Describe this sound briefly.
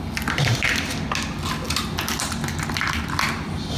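Toy packaging being handled: crinkling and rustling of plastic and cardboard with scattered clicks and taps.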